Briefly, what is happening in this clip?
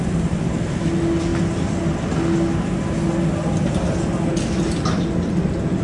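Steady, echoing background noise of an underground bicycle parking hall.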